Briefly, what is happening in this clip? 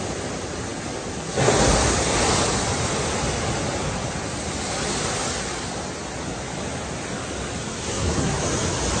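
Heavy surf at a king tide breaking and washing against a concrete seawall, a continuous wash of waves with repeated surges as each one crashes in.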